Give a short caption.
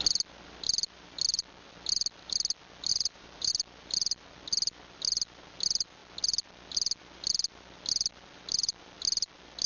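A cricket chirping.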